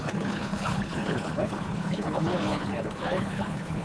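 Motorboat underway at sea: the engine's steady hum under the rush of wind and water.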